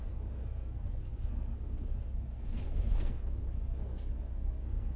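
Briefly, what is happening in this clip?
Steady low rumble of a bus driving at highway speed, heard from inside the cabin.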